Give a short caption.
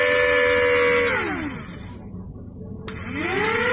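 Small brushed DC toy motors driving tiny propellers, switched on from a hand-held switch board: a high motor whine rises as they spin up, runs steady.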